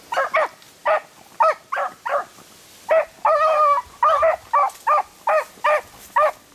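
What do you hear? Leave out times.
Beagles baying on a rabbit's trail.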